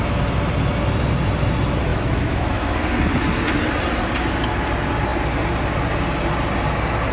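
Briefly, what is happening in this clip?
John Deere 8335R tractor's six-cylinder diesel engine running steadily at a low, even purr, heard from inside the cab.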